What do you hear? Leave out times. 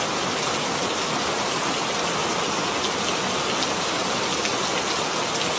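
Steady rainfall: an even hiss with a few faint scattered drop ticks.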